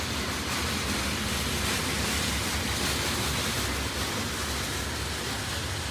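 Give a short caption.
Loaded freight train's open-top hopper cars rolling past.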